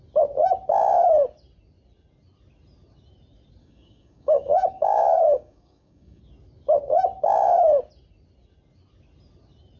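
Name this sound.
dove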